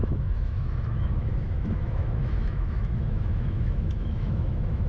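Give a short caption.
Steady low rumble of wind buffeting the microphone of a moving bicycle.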